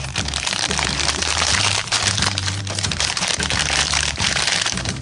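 Clear plastic wrapping crinkling and crackling continuously as hands pull it open and handle the plastic toy parts inside, with many small sharp crackles.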